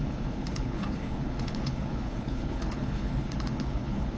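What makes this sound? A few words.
computer mouse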